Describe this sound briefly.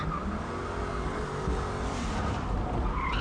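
Ford Mustang V8 revving up and down hard while drifting, heard from inside the cabin. The tyres squeal in several long slides.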